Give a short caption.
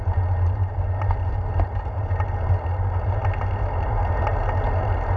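Steady wind rumble and road vibration picked up by a handlebar-mounted GoPro Hero 4 on a moving bicycle, a deep, continuous rumble with faint ticks now and then.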